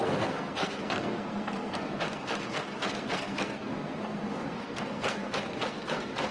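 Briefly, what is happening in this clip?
Working restaurant-kitchen clatter.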